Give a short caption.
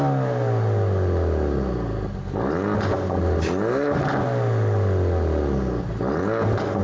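Ford Focus RS Mk III's turbocharged 2.3-litre four-cylinder revved at a standstill through a Mountune axle-back exhaust in normal mode. There are four rev blips, each dropping back with pops and crackles on the overrun.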